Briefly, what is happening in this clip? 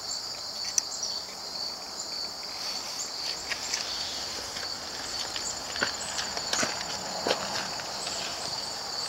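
A high, finely pulsing trill from a chorus of insects runs steadily throughout. A few soft scrapes and taps of fingers against weathered wood come through now and then.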